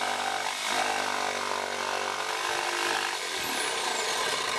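Corded jigsaw running and cutting through a wooden rafter tail, starting the cut to take off the rotted end. A steady motor whine with the blade sawing through the wood; the whine drops away a little after three seconds in, leaving a rougher sound.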